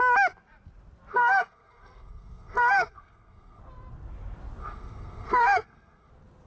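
Four loud, separate goose honks, about a second or more apart, each a short note that rises and falls.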